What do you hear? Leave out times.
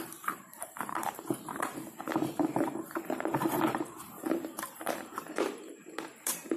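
Slate pencil being bitten and chewed with the front teeth.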